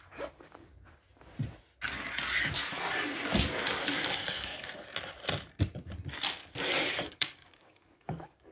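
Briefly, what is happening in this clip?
Handling noises.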